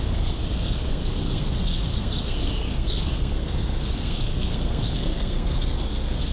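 Steady outdoor background noise picked up by a trail camera's microphone, a low rumble with hiss. Faint high chirps come through about one and a half to two and a half seconds in.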